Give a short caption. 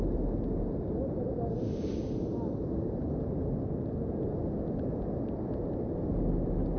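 Loud, steady rush of a rain-swollen flood torrent pouring over rocks right beside the microphone.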